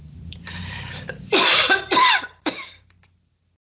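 A person clearing their throat and coughing: a rough breath, then three short, loud bursts about one and a half seconds in.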